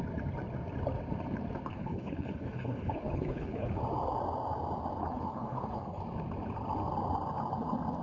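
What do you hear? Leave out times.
Underwater ambience: a steady, muffled low rumble with bubbling, the air venting from sea-trek diving helmets, heard from beneath the surface.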